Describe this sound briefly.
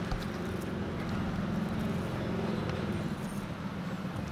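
Street traffic: a steady rumble and hiss of passing vehicles.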